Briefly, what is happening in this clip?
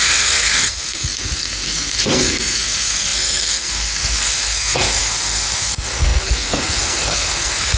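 Raw beef burger patties sizzling on a hot charcoal grill grate as they are laid down one after another.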